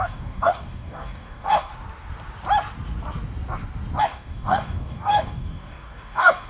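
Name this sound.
dog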